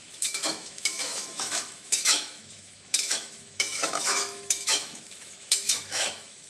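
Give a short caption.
A metal spoon stirring and scraping in a steel pan of noodles, with repeated clanks that ring briefly.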